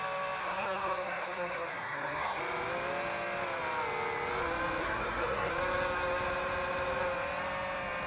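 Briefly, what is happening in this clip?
FPV quadcopter's brushless motors whining: several tones at once whose pitch keeps rising and dipping with the throttle.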